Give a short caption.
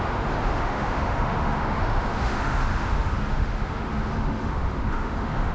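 Steady rush of wind and road noise from riding a Ninebot Max electric scooter at speed, with car traffic going by on the road alongside.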